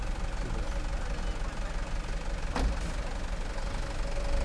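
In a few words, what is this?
dump truck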